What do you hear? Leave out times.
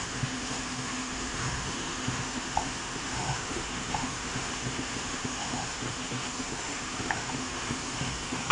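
Diced potatoes, tomato, onion and chile sizzling steadily in a pan while being stirred with a wooden spoon, with a few light taps of the spoon against the pan.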